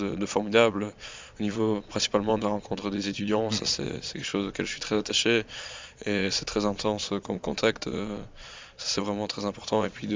Centre, Ottignies-Louvain-la-Neuve, Belgique - Social elections
Julien Barreau is the main representative of a social list called Geronimo. This list defends students rights nearby the rector.
Ottignies-Louvain-la-Neuve, Belgium, 18 March 2016